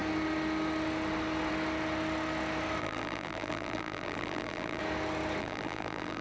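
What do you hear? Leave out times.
Mobile crane's diesel engine revving up and holding steady under load as the crane hoists a skip container on its hook.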